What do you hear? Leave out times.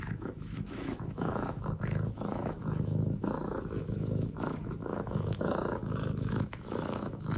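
F2 Savannah kitten purring steadily.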